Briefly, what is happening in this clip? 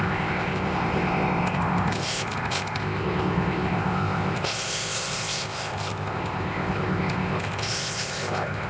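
Small outboard boat motor running steadily.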